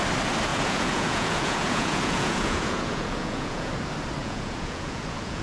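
Steady rushing roar of a waterfall, Narada Falls on the Paradise River. A little past halfway the hiss turns duller and slightly quieter.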